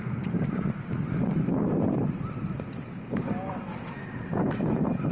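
Pickleball paddles striking the ball during a rally: several sharp pops spaced a second or more apart. Players' voices call out briefly over a low, steady rumble of street noise.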